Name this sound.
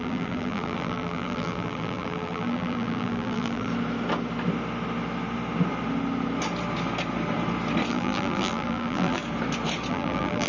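excavator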